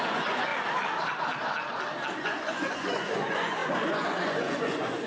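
Theatre audience laughing together, a loud burst that breaks out suddenly, holds for several seconds and starts to die down near the end.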